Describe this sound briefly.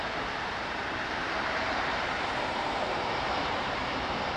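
Airbus A330 airliner's twin jet engines at takeoff thrust during the takeoff roll and climb-out.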